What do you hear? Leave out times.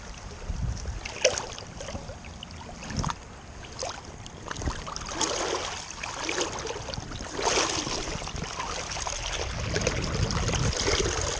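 River water splashing and swirling around a person moving in shallow water, with irregular soft knocks and low thumps.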